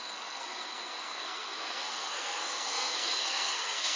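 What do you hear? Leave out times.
CAT Urbos 3 tram running past the platform, with a high steady electric whine over its running noise.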